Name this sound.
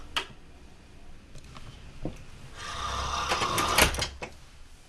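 snoring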